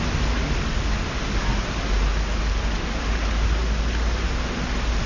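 Wind buffeting the microphone: a steady low rumble with an even hiss of noise above it.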